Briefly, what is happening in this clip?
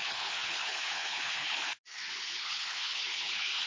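Small waterfall splashing over rock into a shallow pool: a steady rushing of falling water.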